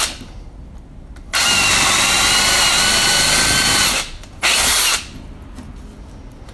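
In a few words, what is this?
cordless drill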